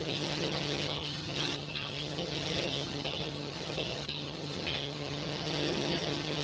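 Noodles sizzling as they are stir-fried in a hot, smoking wok, with a long-handled ladle scraping and knocking against the wok in irregular strokes. A steady low hum runs underneath.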